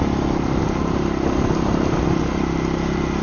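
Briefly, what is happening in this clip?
ATV engine running as the machine is ridden.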